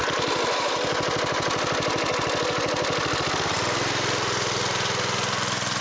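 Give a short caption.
Small single-cylinder mini bike engine, its governor disconnected, run hard.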